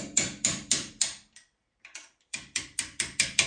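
Hammer striking a steel punch to drive out an old brake caliper retaining pin, sharp metal-on-metal blows with a ringing edge. A run of about six steady blows, a pause of about a second, then a quicker run of about eight blows.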